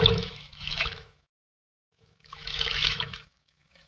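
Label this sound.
water sloshing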